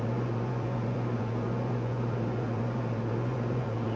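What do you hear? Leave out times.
Bathroom exhaust fan running with a steady, even hum.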